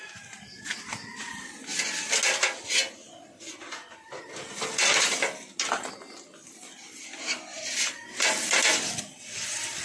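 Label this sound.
tree branches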